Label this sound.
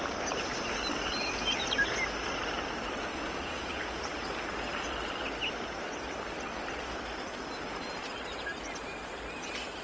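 ambience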